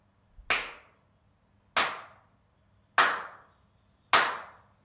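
Single hand claps, five of them about a second and a quarter apart, each followed by a short reverberant tail off the bare plywood walls and roof: quite a bit of reverb, a bit more than slap back, in the untreated room before acoustic panels go in.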